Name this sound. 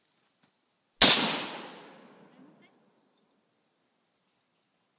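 rifle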